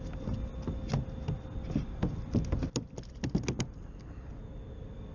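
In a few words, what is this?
fishing gear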